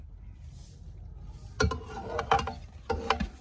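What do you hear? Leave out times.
Slotted metal spoon scraping and clinking against a steel karahi while stirring boiled rice into ghee-and-sugar syrup.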